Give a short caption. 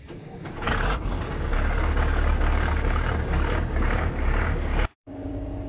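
Heavy diesel engines running steadily with a low rumble.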